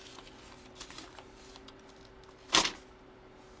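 Paper envelope being handled and opened: soft rustles and small ticks, then one brief loud paper swish near three seconds in as the card insert slides out. A faint steady hum runs underneath.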